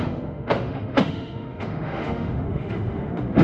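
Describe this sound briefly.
Freight wagons rolling past close by, their steel wheels clacking over a rail joint in quick groups of sharp clicks over a steady rumble.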